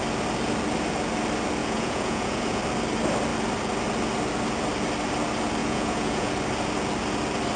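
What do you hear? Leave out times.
Mobile truck crane's diesel engine running steadily through a heavy lift.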